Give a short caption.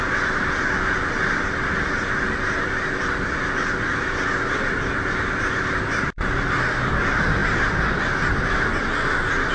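A huge flock of crows cawing continuously overhead, so many birds at once that the calls blend into one dense, unbroken chorus.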